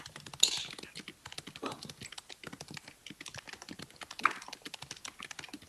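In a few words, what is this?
keyboard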